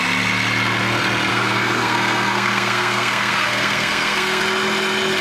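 Handheld power saw cutting into a plywood wall panel, its motor running at a steady pitch and winding down near the end.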